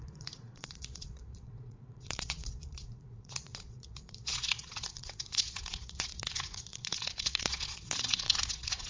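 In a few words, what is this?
candy wrapper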